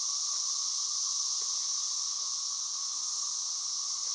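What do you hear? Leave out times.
Loud chorus of cicadas: a steady, high-pitched drone that slowly swells and eases.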